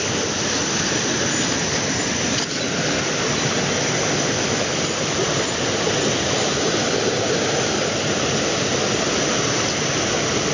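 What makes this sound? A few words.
river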